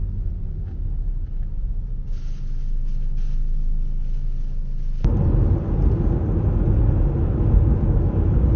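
Low, steady rumble of a car's cabin with a few faint crinkles of a plastic wrapper. About four and a half seconds in it gives way to louder road noise from the car driving along, which cuts off suddenly near the end.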